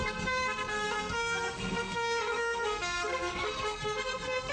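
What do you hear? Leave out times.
Basuri V3 'telolet' multi-trumpet bus horn playing a tune: several horn tones sound together and step from note to note, with no break.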